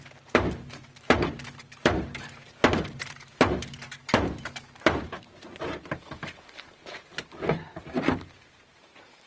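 Boker Vox T-Hawk carbon-steel tomahawk chopping repeatedly into a car's painted sheet-metal door: about a dozen hard metal impacts at a steady pace of roughly one every three-quarters of a second, each with a brief low ring from the panel, stopping about eight seconds in.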